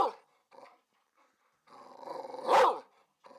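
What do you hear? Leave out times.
A boxer barking over and over, about nine sharp barks mostly in pairs, with low growling before some of them, at a wooden clothespin clipped to its ear.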